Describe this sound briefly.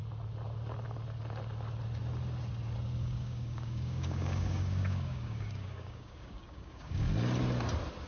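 Subaru Forester's flat-four boxer engine pulling at low speed over dirt mounds, its revs rising and falling again and again as the wheels climb each bump.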